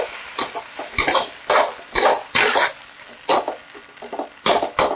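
Metal spatula scraping and clicking against a carbon steel wok as the dim sum filling is stirred and bound with cornstarch slurry: irregular sharp scrapes and taps, a dozen or so.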